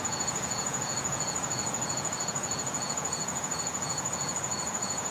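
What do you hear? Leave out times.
Singing insects outdoors.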